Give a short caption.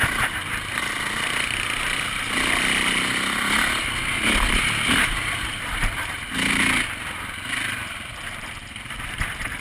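KTM dirt bike engine running under way on a trail ride, revving up and easing off as the rider works the throttle.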